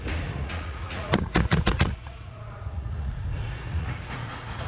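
Airsoft gun firing a rapid string of about six shots in under a second, a little over a second in.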